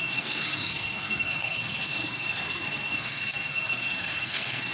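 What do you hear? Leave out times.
A steady, high-pitched drone of forest insects, with a couple of sharp clicks and faint rustling of dry leaves underfoot.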